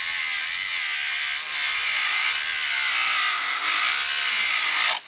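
Dremel rotary tool with a grinding stone grinding the aluminium edge of an AR-15 upper receiver's ejection port to finish it. A steady, high-pitched grinding whine that wavers slightly as the bit presses on the metal, then stops near the end.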